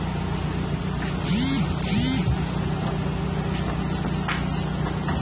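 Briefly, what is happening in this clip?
Steady, low engine hum of an idling motor.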